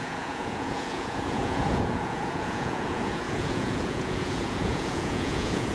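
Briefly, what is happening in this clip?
Road traffic with the two-tone siren (Martinshorn) of fire-service vans on an emergency run, at times faint under the traffic noise.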